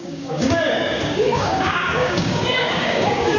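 A group of children starting a judo partner drill on tatami mats: feet thudding and slapping on the mats and jackets rustling, with several children's voices talking over it from about half a second in.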